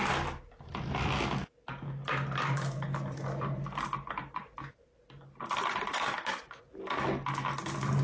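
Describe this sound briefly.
Plastic toy dump trucks pushed by hand across a tabletop: the wheels roll with a low rumble while the marbles in the plastic dump beds rattle and click. It comes in several pushes with short pauses between.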